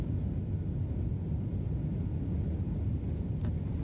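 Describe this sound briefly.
Boeing airliner's jet engines spooling up to takeoff thrust, heard from inside the cabin.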